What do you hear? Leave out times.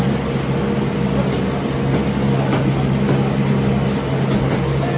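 A steady low mechanical drone: a constant hum over an even wash of noise, with scattered faint ticks.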